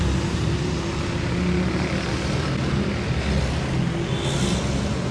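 Road traffic with a vehicle engine running close by: a steady low hum over an even traffic noise.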